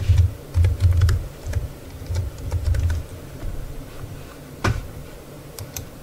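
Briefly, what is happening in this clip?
Typing on a computer keyboard in three short, faint bursts of key presses, with a few separate clicks between them.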